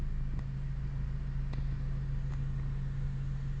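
Subaru car's engine running while the car reverses slowly, heard from inside the cabin: a steady low hum with a few faint clicks.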